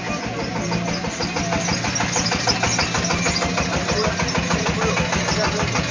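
A small engine or motor running steadily with a rapid, even beat and a low hum.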